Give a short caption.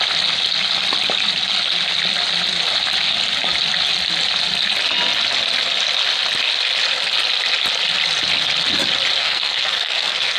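Pieces of catfish frying in hot oil in an aluminium kadai.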